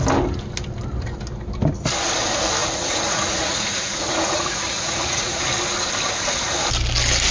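Tap water running steadily onto soybean sprouts in a stainless steel colander in a steel sink, starting about two seconds in. Before it come two sharp knocks as the sprouts are tipped from a pot into the colander.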